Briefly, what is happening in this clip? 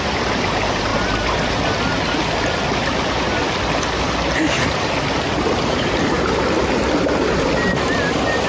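Creek water running steadily over rocks in a shallow stream.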